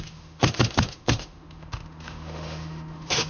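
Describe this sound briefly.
Pneumatic roofing nailer driving shingle nails in quick bursts of several shots, group after group, over a steady low hum.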